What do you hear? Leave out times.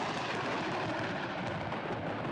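Loud thunder rumbling from a storm.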